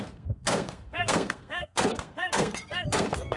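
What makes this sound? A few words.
gunshots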